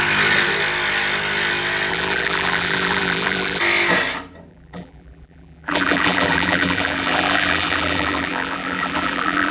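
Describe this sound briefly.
Milwaukee reciprocating saw cutting through a steel frame body-mount bracket, running in long stretches with two short stops.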